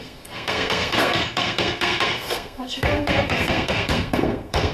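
Hammer quickly tapping small nails through a thin fibreboard cabinet back panel, about four or five light strikes a second in two runs, with a short break between them.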